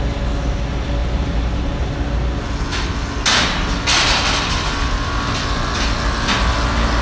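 Footsteps knocking on a steel mesh catwalk, a step roughly every half second from about three and a half seconds in, over a steady low hum. A single sharp knock comes just before the footsteps begin.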